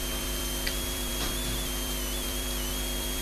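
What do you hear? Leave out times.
Steady electrical mains hum with a thin high-pitched whine that wavers slightly in pitch, and a few faint clicks.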